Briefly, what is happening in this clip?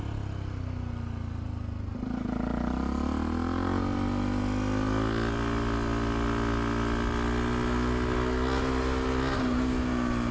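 Yamaha WR125X's single-cylinder 125 cc four-stroke engine with an Exil half-line exhaust, heard on board while riding.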